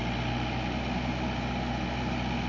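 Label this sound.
tractor engine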